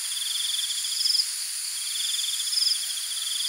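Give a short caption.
Insects trilling.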